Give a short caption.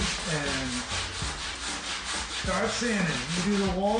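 Drywall wall being sanded by hand, the sandpaper rubbing over spackle in quick back-and-forth strokes.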